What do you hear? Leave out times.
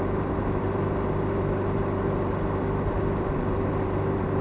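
Motorcycle engine running steadily at a constant cruising speed, inside a road tunnel.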